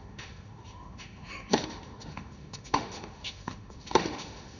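Sharp hits at a steady pace, three in all, a little over a second apart, with a short rising squeak just before the first.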